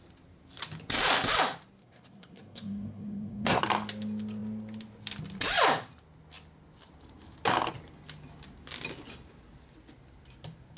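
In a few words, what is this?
air ratchet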